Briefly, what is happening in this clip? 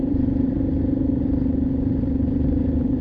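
Moto Guzzi V7's transverse V-twin engine running steadily at riding speed over a low rumble of wind and road noise.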